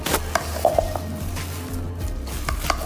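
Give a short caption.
A silicone spatula stirring marinated chicken strips in a ceramic bowl, with scattered knocks of the spatula against the bowl.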